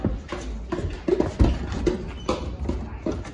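A dog whining in short whimpers, among irregular light taps and clicks.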